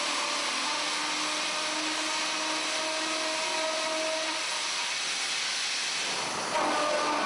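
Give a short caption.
Jackson Lumber Harvester portable sawmill running and sawing through a log, with a steady whine over the noise of the cut.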